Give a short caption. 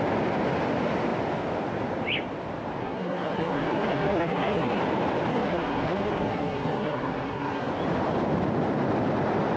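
Sea surf: waves breaking and washing up the shore.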